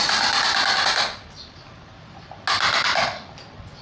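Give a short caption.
Wood chisel pushed by hand, paring and scraping out a shallow recess for a door lock's strike plate in a wooden door jamb. About two dozen irregular strokes: some longer shaving scrapes and some short sharp cuts.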